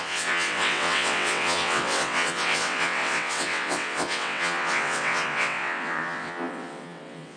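Audience applause that breaks out all at once and tapers off over the last couple of seconds.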